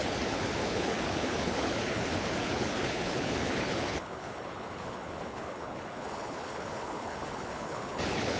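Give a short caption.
Steady rush of flowing water, an even loud hiss and roar, its level jumping abruptly up or down a few times.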